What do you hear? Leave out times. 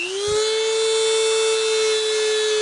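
Handheld rotary tool with a sanding drum spinning up and running at a steady high whine as it grinds into a folding knife's G10 handle scale.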